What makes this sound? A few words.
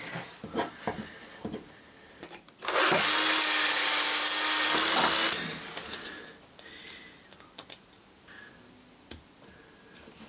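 power tool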